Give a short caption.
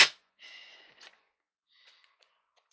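Cordless impact driver tightening an armrest bolt on a gaming chair.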